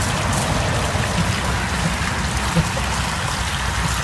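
Steady trickle of water in a garden pond, over a low rumble.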